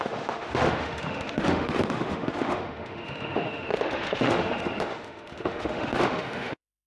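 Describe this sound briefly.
New Year's fireworks going off all around: a dense, irregular string of bangs and crackles.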